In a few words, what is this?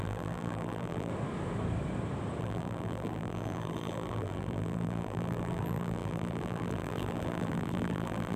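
traffic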